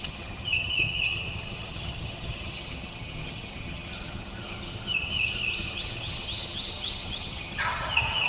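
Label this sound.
turkey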